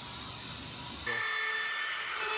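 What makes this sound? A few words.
table saw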